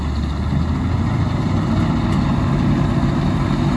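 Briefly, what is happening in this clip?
Dronningborg D2600 combine harvester with its V8 engine running steadily under load while harvesting.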